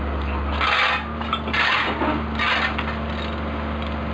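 Hand tools scraping and clinking on steel rail in three short rasps about a second apart, over the steady hum of an engine running.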